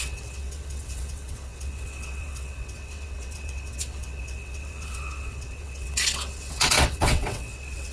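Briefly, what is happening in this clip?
Bean broth ladled into a pan of beans.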